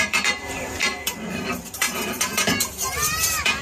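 Steel pav bhaji masher and metal spatula knocking and scraping on a large flat griddle as the bhaji is mashed: a run of sharp, irregular metal clanks.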